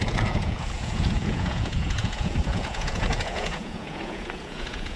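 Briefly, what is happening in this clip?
Mountain bike rolling along a dirt trail.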